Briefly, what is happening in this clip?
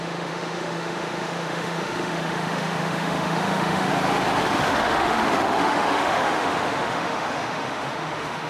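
Traffic noise: a steady engine hum.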